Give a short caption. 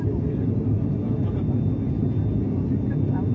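Steady, loud cabin drone of a turboprop airliner in flight, the engines' low hum dominating, with faint voices rising above it a few times.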